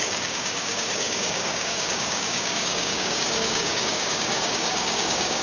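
Grain bin unload auger, driven by a GSI electric motor, running with dry corn moving through it: a steady, even mechanical whir and rush, strongest in the treble.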